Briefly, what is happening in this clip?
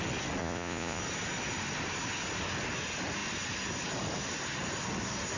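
Jet aircraft engines running on the flight line: a steady roar with a faint high whine.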